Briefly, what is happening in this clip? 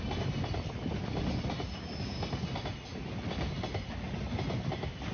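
Long container freight train passing close by, its wagon wheels clattering over the rail joints in a steady, repeating rhythm.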